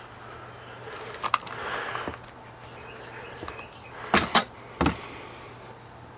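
Trigger spray bottle of cleaner squirted three times in quick succession, a little past the middle; before it, a few light clicks and some cloth rustling.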